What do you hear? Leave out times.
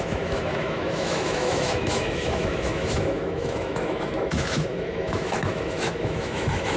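Soft rustling and handling of a cardboard model box and its plastic wrapping.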